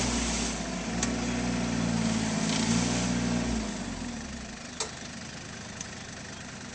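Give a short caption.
Compact farm tractor engines running in a muddy rice paddy while one tractor is stuck.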